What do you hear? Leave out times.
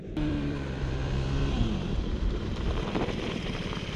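FB Mondial Flat Track 125's single-cylinder, four-stroke engine approaching at low revs and growing louder.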